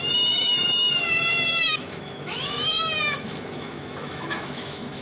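A cat meowing twice: one long meow, then a shorter one that rises and falls.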